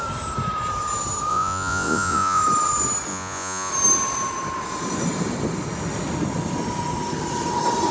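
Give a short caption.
Model jet turbine of the SebArt Avanti XS RC jet whining in flight, its pitch wavering up and down as it grows louder.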